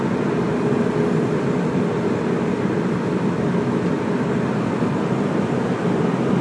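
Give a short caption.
Road noise inside a moving car: a steady rumble of tyres on fresh asphalt and the engine, with a faint steady hum through much of the first two-thirds and a few light clicks.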